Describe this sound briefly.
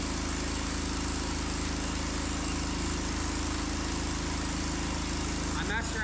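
A loud motor running steadily.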